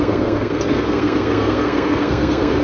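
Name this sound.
mechanical hum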